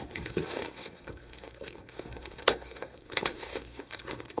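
Plastic wrapping crinkling and tearing as a sealed box of trading cards is handled and unwrapped, with a few sharp clicks among the rustle; the loudest click comes a little past halfway.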